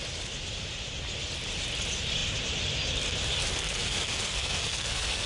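A large flock of wild budgerigars, their massed chirping merging into a steady hiss that grows slightly louder.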